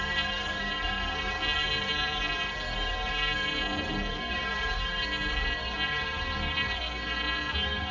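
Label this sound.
TIG welder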